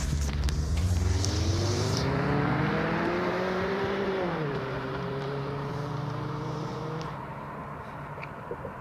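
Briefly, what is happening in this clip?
A car engine pulling away.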